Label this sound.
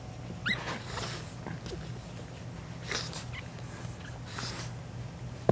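puppy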